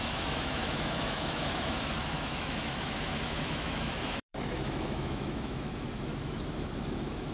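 Robinson R44 helicopter in flight, heard from inside the cabin: a steady rush of engine and rotor noise over a low hum. It cuts out for an instant about four seconds in.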